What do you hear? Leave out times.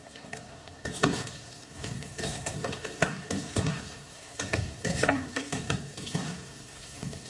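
Crumbled potato sizzling in hot oil with onion and curry leaves.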